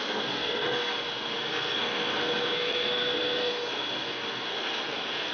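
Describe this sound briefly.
Vacuum cleaner running steadily: a high whine over rushing air.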